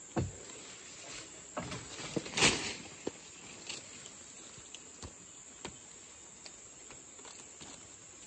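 Leaves and twigs rustling and crackling as Assyrian plum fruits and leaves are plucked by hand from a cut branch, in short scattered bursts, the loudest about two and a half seconds in. A steady high insect drone runs underneath.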